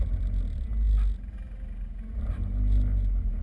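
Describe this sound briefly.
ATV engine running under way, mostly a low rumble.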